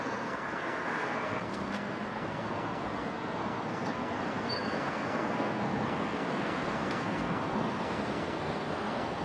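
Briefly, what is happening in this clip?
Demolition-site noise from tracked excavators working over broken concrete: their diesel engines run steadily under clattering rubble.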